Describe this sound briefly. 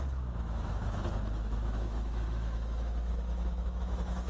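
Tram passing close by, its wheels rolling on the rails.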